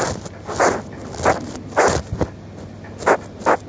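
A baby hedgehog of about 50 grams making short, sharp puffing sounds close to the microphone, six irregular puffs in four seconds, the louder ones near the start and about two seconds in.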